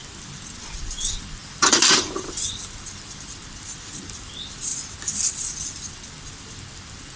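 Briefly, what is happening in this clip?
A hand tool cutting into the outer sheath of a red electrical cable: faint scraping.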